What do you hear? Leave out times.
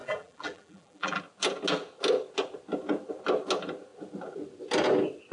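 Irregular sharp clicks and light knocks of hand tools and metal parts being handled and fitted.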